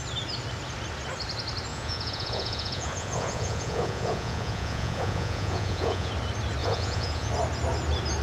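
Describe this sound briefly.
Small birds chirping, with several rapid trills, over a steady low hum; the whole sound grows gradually louder.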